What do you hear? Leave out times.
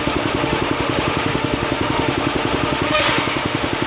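Engine of a portable circular sawmill running steadily.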